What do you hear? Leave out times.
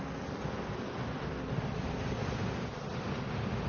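Passenger train running close past on the track and pulling away, a steady rush of wheel and running noise.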